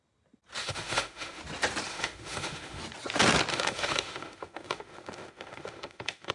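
Paper McDonald's bag crinkling and rustling as it is handled, with one sharp, loud crackle about three and a half seconds in.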